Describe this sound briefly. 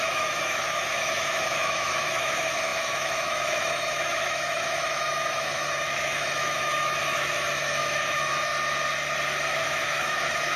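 Tractor running with a PTO-driven two-drum rotary mower, mowing tall grass: steady machine noise with an even high whine.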